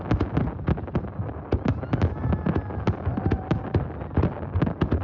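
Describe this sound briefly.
Fireworks display: aerial shells bursting in a rapid, unbroken series of bangs and crackles.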